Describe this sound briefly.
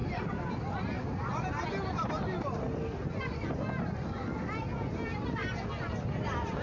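Several people talking over one another aboard a boat, over a steady low noise from the moving boat.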